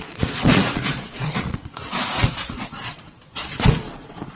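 Handling of a plastic egg incubator's lid as it is opened: scraping, rustling noise and knocks, with two sharper knocks, one under a second in and one near the end.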